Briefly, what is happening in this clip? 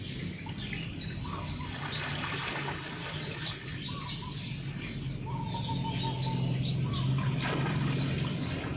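Small birds chirping repeatedly over light water splashing from a swimmer's freestyle strokes, with a low steady hum underneath.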